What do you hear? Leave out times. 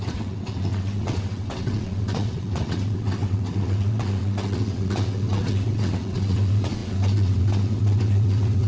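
Sri Lanka Railways Class S13 diesel multiple unit passing close by: its carriage wheels click in a regular clatter over the rail joints, over the steady low drone of its diesel engine.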